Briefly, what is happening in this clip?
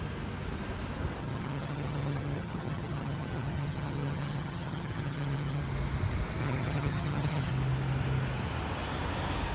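Road traffic: vehicles passing on a multi-lane street.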